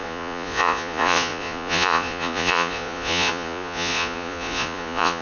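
Chef's knife rough-chopping a white onion on a wooden cutting board: about seven separate knocks of the blade on the board, roughly one every two-thirds of a second, the last after a short pause.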